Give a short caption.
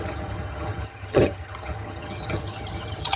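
Outdoor woodland ambience with faint bird chirps, broken by several sharp clicks or knocks.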